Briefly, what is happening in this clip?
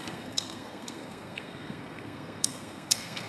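People chewing and gnawing bone-in chicken, with soft mouth sounds and scattered short, sharp crunches and clicks.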